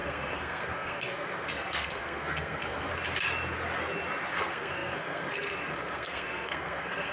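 Hand tools clicking and clinking against the rocker arm adjusters of a Kubota V1505 diesel's valve train as the valve clearance is set with a wrench and feeler gauge. It is a handful of separate light metallic clicks, the loudest a little before halfway.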